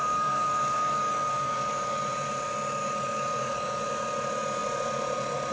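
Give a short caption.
Silverson L5M-A high shear laboratory mixer running steadily with its workhead spinning in a beaker of water.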